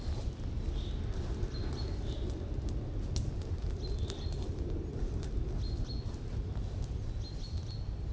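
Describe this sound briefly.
Bonfire of branches burning.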